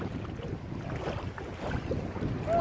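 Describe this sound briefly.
Wind buffeting the microphone over water sloshing and splashing around people wading in shallow water.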